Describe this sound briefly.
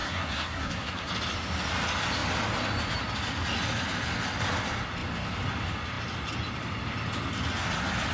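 Freight train of empty container flat wagons rolling past, a steady noise of steel wheels running on the rails with a few faint knocks along the way.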